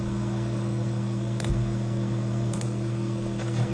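A few faint computer mouse clicks, about a second apart, the last two close together, over a steady low hum.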